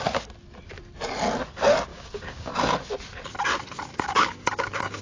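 A sponge scrubbing a wet, soapy bird-cage base: irregular rubbing strokes with a few light knocks.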